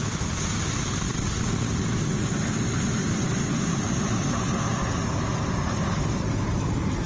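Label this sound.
turbojet engine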